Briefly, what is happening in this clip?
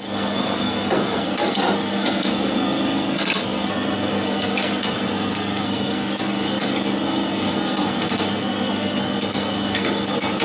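Electric welding arc running with a steady buzzing hum and hiss.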